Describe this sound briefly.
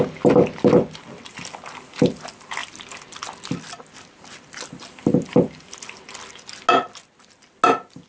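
Metal spoon stirring wet shredded cabbage and rice in tomato juice in a glass baking dish: irregular soft, wet scrapes.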